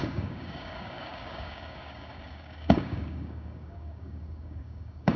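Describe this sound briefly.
Aerial fireworks shells bursting overhead.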